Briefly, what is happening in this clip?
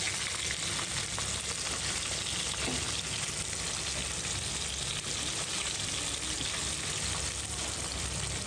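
Egg-and-flour-coated chicken tenders frying in hot oil: a steady, dense sizzle with faint scattered crackles.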